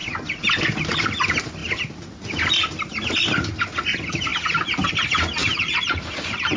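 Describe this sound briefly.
A flock of three-week-old Cornish Cross broiler chicks peeping continuously, with wing flapping and scuffling in the bedding as they are caught by hand.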